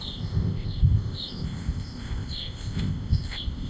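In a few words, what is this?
bird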